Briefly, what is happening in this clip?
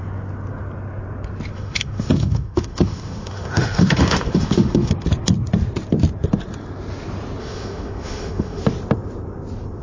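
A sand bass being brought aboard a plastic fishing kayak and handled on the deck.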